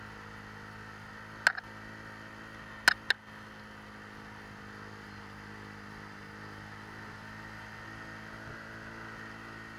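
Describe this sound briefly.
Motorcycle engine running steadily while riding, with sharp knocks now and then.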